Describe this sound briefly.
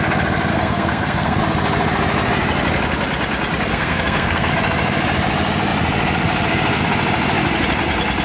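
The drive engine of a swinging boat fairground ride running steadily. It turns a wheel pressed against the underside of the boat's hull.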